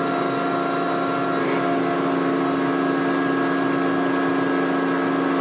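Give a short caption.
Roadheader running unloaded in a test: a steady mechanical hum with several held tones over a light noise, from its motors and hydraulics as the boom swings the cutting head.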